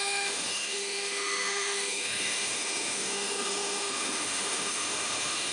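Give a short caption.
DeWalt router with a bearing-guided trim bit running at full speed, cutting the overhanging plastic laminate flush along a countertop edge: a loud, steady motor whine with cutting noise, its pitch dipping slightly as the bit bites.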